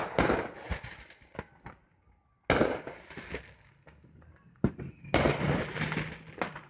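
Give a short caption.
Fireworks going off in a steady barrage.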